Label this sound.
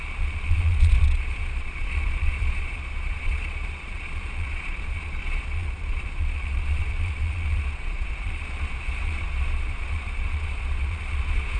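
wind noise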